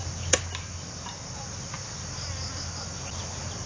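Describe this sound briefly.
Forest insects buzzing and chirping steadily in a high band, with a low steady hum underneath.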